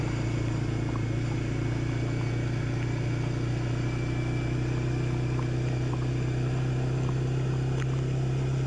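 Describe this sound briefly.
ATV engine running steadily under way on a dirt trail, heard close up from the rider's seat: a loud, even drone that holds nearly the same pitch throughout.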